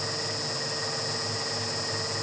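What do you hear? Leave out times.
Homemade CNC milling machine cutting a solid aluminium round bar with an end mill: steady spindle and cutting noise with a constant whine, at an even level.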